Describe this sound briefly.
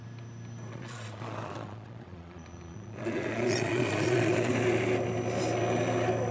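Electric motor and gear drivetrain of an RC4WD Trail Finder 2 scale crawler whining as it crawls over dirt, the pitch rising and falling with the throttle.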